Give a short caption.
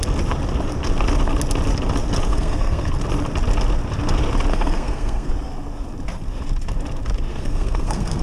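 Downhill mountain bike riding fast down a dirt trail: steady wind noise on the microphone over the tyres crunching on dirt and the bike rattling, with a few sharp knocks from bumps.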